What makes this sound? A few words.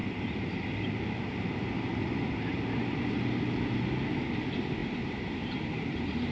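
birds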